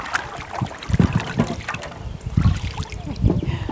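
Double-bladed kayak paddles dipping into calm river water in an uneven rhythm, with splashing and dripping from the blades between strokes.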